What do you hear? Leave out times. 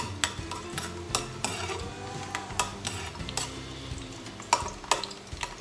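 A metal spoon stirring and scraping minced garlic around a stainless steel frying pan, with many sharp clinks of spoon on pan over a light sizzle of garlic starting to sauté in hot oil.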